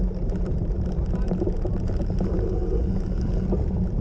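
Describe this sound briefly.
Wind rushing over the microphone of a camera riding along on a cyclocross bike, with occasional short knocks and rattles from the bike on rough ground.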